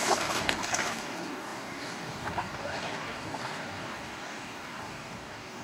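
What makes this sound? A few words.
canoe paddle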